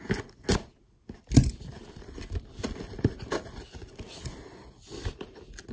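Scissors cutting the tape seal on a small cardboard Beyblade box, with scattered snips, scrapes and rustles as the box is handled; the sharpest click comes about a second in.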